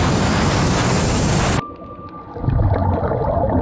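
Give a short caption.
Loud wind noise buffeting the microphone during a quad-bike ride across open desert.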